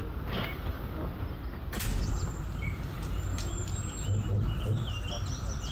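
A single sharp report from a black-powder musket volley about two seconds in, with a short echo after it, then birds chirping. A few soft low thumps follow around the four-to-five-second mark.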